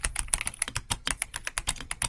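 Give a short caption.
Continuous fast typing on a RoyalAxe L75 mechanical keyboard with Gateron G-Pro Yellow linear switches and PBT keycaps: a dense, steady run of keystroke clacks.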